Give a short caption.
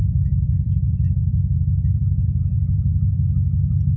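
Pickup truck engine running steadily at low speed, heard from inside the cab as an even low rumble.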